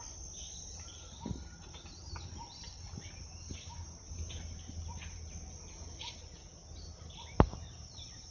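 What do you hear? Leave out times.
Birds chirping over a steady high-pitched insect drone.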